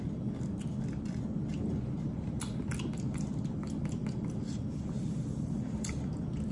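Mouth sounds of a person eating a birria taco: a scatter of short, wet clicks and smacks from chewing and sucking sauce off the fingers, over a faint steady low hum.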